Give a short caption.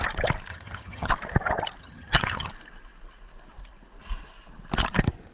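Underwater churning of a snorkeler's swim fins kicking: bubbles and sloshing water in irregular surges, with scattered sharp knocks.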